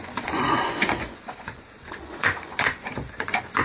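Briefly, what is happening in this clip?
Small screws and plastic parts of a steam iron being handled and set down on a wooden workbench: light clicks and taps with a brief rubbing sound.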